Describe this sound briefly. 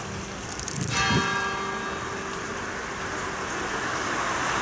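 Church tower bells striking.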